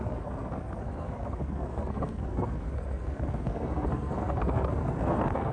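Wind buffeting the microphone on a ferry's open deck: a steady, fairly loud rushing noise with a heavy low rumble.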